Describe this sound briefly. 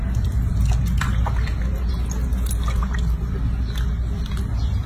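Soapy bathwater sloshing in a sink as hands wash a baby monkey. Small splashes and drips are scattered over a steady low hum.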